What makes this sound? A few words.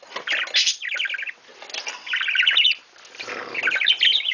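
budgerigar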